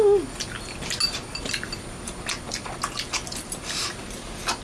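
A person chewing a mouthful of fish cake (eomuk), with many small mouth clicks. A short hummed 'mm' rises and falls at the very start, and a single sharp click sounds near the end.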